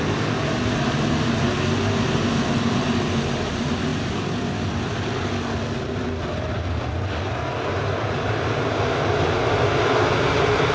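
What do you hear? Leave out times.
A pack of Fastrak crate late model dirt-track cars racing, their crate V8 engines running together in a loud, continuous drone.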